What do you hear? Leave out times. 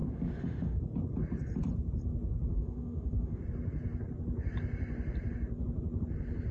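Casablanca Delta ceiling fan running at medium speed.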